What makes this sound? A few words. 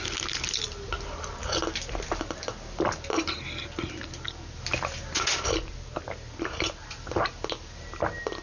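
water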